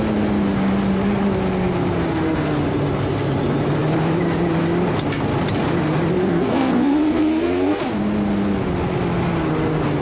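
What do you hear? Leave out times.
Crosskart engine heard close up from an onboard camera, its pitch repeatedly climbing and dropping as the kart accelerates and slows through the turns of a grass and dirt track.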